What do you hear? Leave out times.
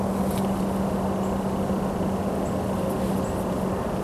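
Steady low rumble with a constant engine-like hum, the drone of a distant motor vehicle or engine running without change.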